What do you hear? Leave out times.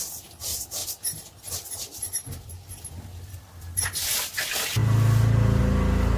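Hands shaping dough, with glass bangles giving many small irregular clicks and clinks.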